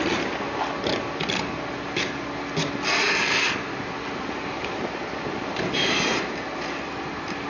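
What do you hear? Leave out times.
Liebherr R926 compact excavator's diesel engine running steadily under hydraulic load.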